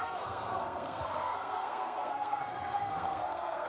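Fencers' shoes thudding on the piste in irregular footwork steps, over a steady background of many voices echoing in a large sports hall.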